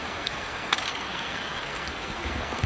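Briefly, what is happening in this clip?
Steady rushing outdoor background noise.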